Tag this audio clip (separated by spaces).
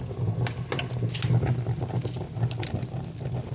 burn burning combustion crackle crackling fire fireplace flame flames hot logs open smoke spark sparks stove